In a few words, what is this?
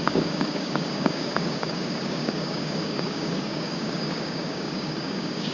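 footsteps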